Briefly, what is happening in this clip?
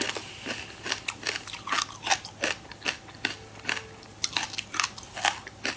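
Close-miked crunching and chewing of a clumped slab of raw buckwheat grains.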